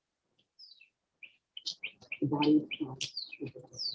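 A songbird singing a quick run of short high chirps and downward-slurring notes, starting about a second in and busiest in the second half.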